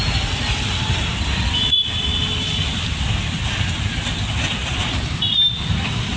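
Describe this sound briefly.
Busy street traffic heard from a moving vehicle: steady engine and road rumble, with several short vehicle horn toots from the motorbikes, auto-rickshaws and buses around it.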